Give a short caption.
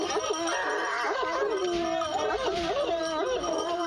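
A pack of hounds baying and yelping continuously, many dog voices overlapping and wavering in pitch.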